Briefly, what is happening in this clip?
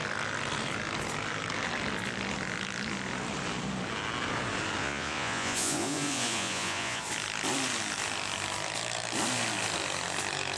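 Several sidecar motocross outfits racing on a dirt track: a steady mass of motorcycle engine noise, with engines revving up and down in pitch as they take turns and climbs.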